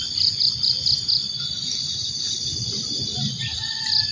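Steady high insect chorus of crickets and other insects, with a quick high call of four notes heard twice, about half a second in and again near the end.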